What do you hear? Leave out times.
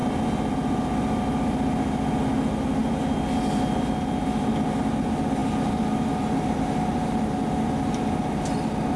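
Class 158 diesel multiple unit under way, heard from inside the coach: its underfloor diesel engine drones steadily over the running noise of the train, with a few faint clicks.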